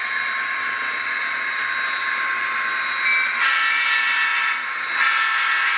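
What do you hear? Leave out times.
Diesel locomotive horn blowing the grade-crossing signal, two long blasts, a short one and a long one, over the steady drone of a running train.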